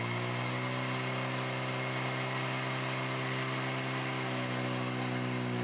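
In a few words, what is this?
fire pump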